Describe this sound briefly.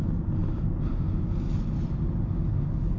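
Cabin noise inside a 2020 Hyundai Sonata on the move.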